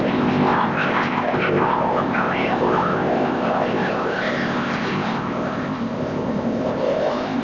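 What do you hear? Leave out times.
Several midget race cars' engines running at racing speed on a dirt oval, their pitch rising and falling as they lap and pass.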